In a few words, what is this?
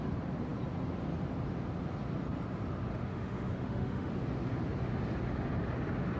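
wind noise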